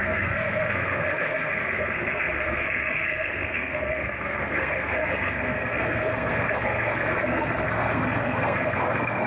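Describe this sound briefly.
Mahindra jeep's engine running steadily while the jeep is driven out of a garage, an even, unbroken noise with no revving.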